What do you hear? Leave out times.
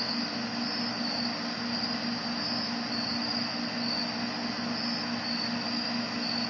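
Evening insect chorus: a high, pulsing chirr that goes on without a break, over a steady low drone.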